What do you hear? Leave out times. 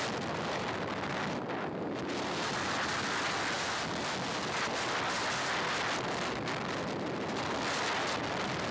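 Loud, steady wind buffeting the microphone of a camera carried on a moving motorcycle at road speed.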